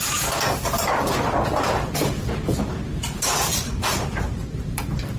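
Clothes hangers knocking and sliding on a metal clothing rail as garments are lifted off it, a string of separate clicks and short scrapes.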